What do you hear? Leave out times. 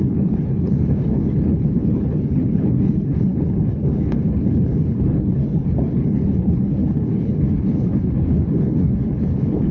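Steady low rumble of an Airbus A320's engines and airflow, heard inside the passenger cabin during the climb after takeoff.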